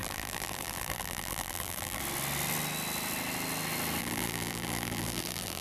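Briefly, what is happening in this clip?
Caterpillar C-12 inline-six turbo diesel engine running on a test stand, idling steadily.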